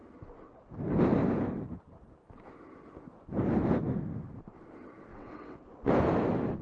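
Heavy breathing close to the microphone: three long exhalations about two and a half seconds apart.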